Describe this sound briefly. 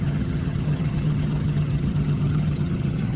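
2009 Honda CBR1000RR's inline-four engine idling steadily.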